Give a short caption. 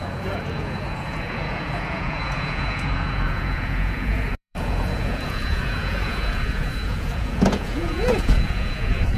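Steady rumble of jet aircraft engines with a faint high whine running through it, under indistinct voices.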